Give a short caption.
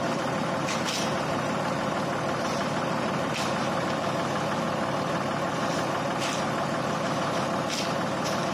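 Large truck's diesel engine idling steadily, with a few brief thuds at irregular intervals as bundles of pineapple plants are dropped from the truck bed onto the pile.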